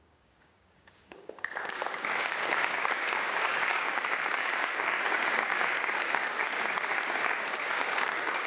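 Audience applauding. It starts about one and a half seconds in after a quiet moment, swells quickly, then stays steady.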